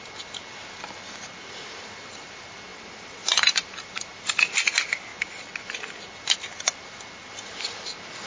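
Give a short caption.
Small plastic parts of a disassembled Astroswitch toy being handled and set down: scattered light clicks and taps.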